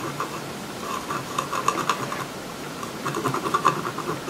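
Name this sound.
palette knife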